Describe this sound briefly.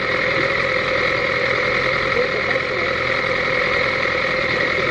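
BMW S1000RR's inline-four engine idling steadily, heard close up from a camera mounted on the bike, with no revving.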